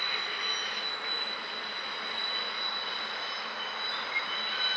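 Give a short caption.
Canadian Pacific double-stack intermodal train led by a GE AC4400CW diesel locomotive, running steadily around a curve, with a steady high squeal of wheel flanges under the rolling cars.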